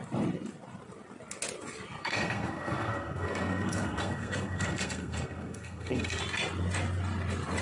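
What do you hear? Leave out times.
Light clicks and knocks of steel stand parts, small screws and an Allen key being handled on a hard floor.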